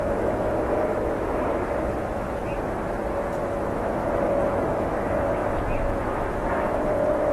Glorieta, NM, so called USA - GLORIETA summer evening 3